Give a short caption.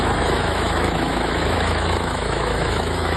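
Helicopter running steadily: loud, continuous rotor and engine noise with a low throb underneath.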